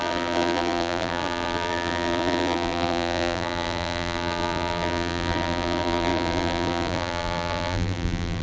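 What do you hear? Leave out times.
Aston Martin DBR9's 6.0-litre V12 racing engine at full throttle, revving up and upshifting through several gears.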